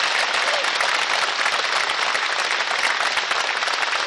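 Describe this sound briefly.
Crowd applauding: dense, steady clapping of many hands, loud throughout.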